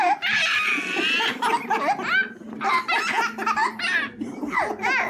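A baby laughing hard, in repeated high-pitched bursts of giggles and squeals.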